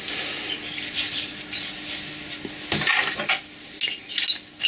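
Light metallic clinks and clicks of a steel washer and nut being handled on the threaded end of a homemade steel mandrel that holds a copper disc, a cluster about three seconds in and a few more near the end.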